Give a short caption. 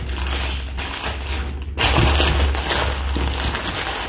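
Dunkin' x BarkBox plush munchkin-box dog toy crinkling and rustling as a golden retriever puppy noses into it, chews and paws at it. The rustling is uneven.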